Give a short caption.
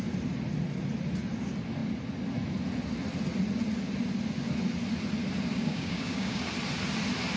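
Steady low rumble of a moving passenger train, heard from inside the carriage.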